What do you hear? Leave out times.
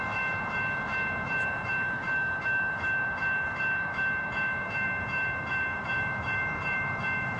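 Railway level-crossing warning bell ringing continuously in a steady, fast even beat as the crossing activates.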